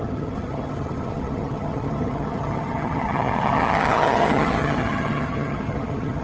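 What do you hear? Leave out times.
A steady low rumble, with two vehicles passing, each swelling to a peak and fading away.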